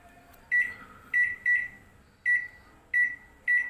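Microwave oven control panel beeping as its touch buttons are pressed to set a four-minute cooking time: six short, high-pitched beeps at uneven intervals.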